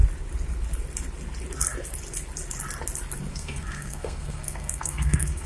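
Stuffed-brinjal curry simmering in a pan, the thick gravy bubbling with small irregular pops and sputters over a faint low hum.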